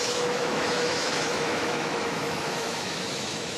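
EH500 electric locomotive and its container wagons of a freight train rolling past close by: a steady rush of wheels on rail with a steady tone running through it. It cuts off suddenly near the end.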